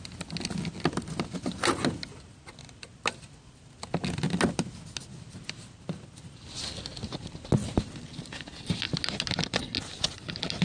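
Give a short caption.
Handling noise: scattered clicks and short rustles as a clamp meter is worked around a ground wire and moved about.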